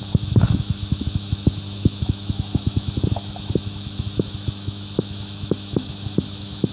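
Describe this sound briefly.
Freshly caught tuna thrashing in the boat's hold, their bodies and tails knocking against the hull and each other: scattered sharp knocks.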